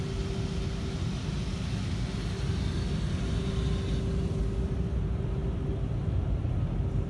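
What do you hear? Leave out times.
Automatic car wash tunnel heard from inside the car: spray water hissing and splashing on the glass.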